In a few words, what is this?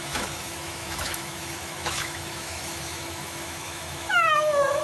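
cat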